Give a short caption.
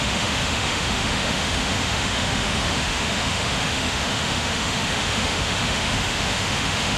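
Scaleber Force waterfall on Black Gill Beck running high after heavy rain: water pouring over the falls in a steady, loud rush.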